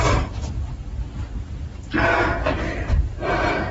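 A person breathing hard from exertion during high-impact jumping exercise, with a few loud breaths in and out.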